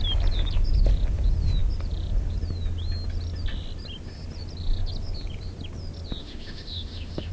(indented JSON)
{
  "title": "Otterburn Artillery Range - armored field post",
  "date": "2010-06-15 13:52:00",
  "description": "Birds and single blast at checkpoint near gated road at Cocklaw Green.",
  "latitude": "55.31",
  "longitude": "-2.22",
  "altitude": "301",
  "timezone": "Europe/London"
}